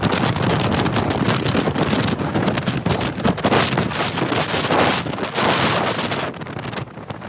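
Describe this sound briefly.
Strong wind buffeting the phone's microphone in gusts, over the noise of rough storm surf breaking and washing in.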